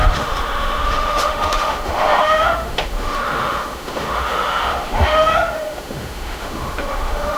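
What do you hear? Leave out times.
A flock of chickens clucking and calling over one another in repeated short calls. A low rumble on the microphone sounds in the first moment.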